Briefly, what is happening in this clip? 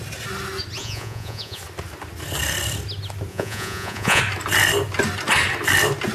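5-1/2 hp Manitoba stationary engine being started by turning its flywheel.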